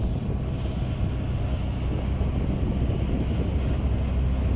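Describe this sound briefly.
Engine and road noise heard from inside a moving auto-rickshaw in traffic, a steady loud drone in several clips that cut off abruptly.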